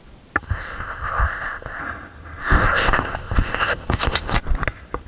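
Bicycle on a rough field track: a scraping hiss from about half a second in lasts nearly three seconds, then comes a run of sharp clicks and knocks as the bike comes to a stop.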